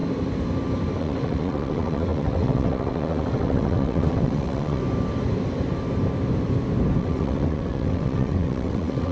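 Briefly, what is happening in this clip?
Steady, loud drone of engines running, with a faint high beep repeating at an even pace.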